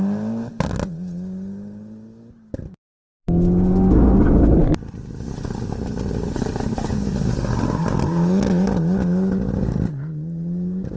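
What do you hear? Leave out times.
Turbocharged 2.3-litre stroked 4G63 four-cylinder of a Mitsubishi Lancer Evo VI accelerating hard, its pitch climbing and dropping back again and again as it is revved up and shifted.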